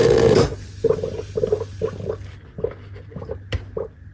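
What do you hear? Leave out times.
Breville hot water dispenser running.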